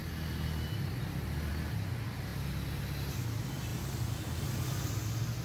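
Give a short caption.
Motor traffic on a flooded road: the engines of scooters and other vehicles make a steady low rumble, with an even hiss over it.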